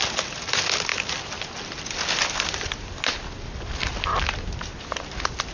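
Dry dead branches and twigs snapping and crackling as they are pulled and broken off a pile of brushwood by hand, with rustling between irregular sharp cracks; the loudest snap comes about three seconds in.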